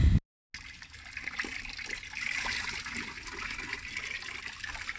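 Running water, a steady trickling rush, starting just after a brief dropout near the start.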